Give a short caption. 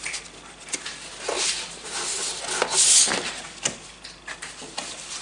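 Sheets of craft cardstock and satin paper being shuffled and slid against each other in a cardboard box: irregular rustles and swishes with a few light taps.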